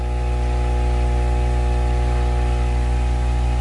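Steady electrical hum of running aquarium equipment, a low drone made of several held tones that does not change.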